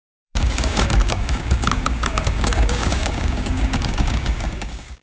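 Typing on a laptop keyboard: a quick, uneven run of key clicks that starts about half a second in and fades out near the end.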